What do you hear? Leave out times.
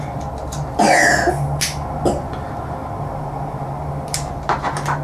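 Light clicks and taps of hands handling a rope end and a metal awl on a plastic cutting mat.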